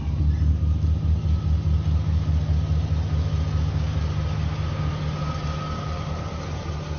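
Chevrolet Caprice Classic (box Chevy) engine idling steadily, a deep, evenly pulsing exhaust rumble heard close to the tailpipe.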